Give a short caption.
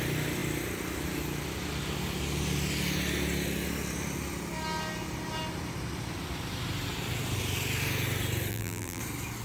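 Road traffic passing close by: motorcycles and cars going past one after another, each swelling and fading over a low running rumble.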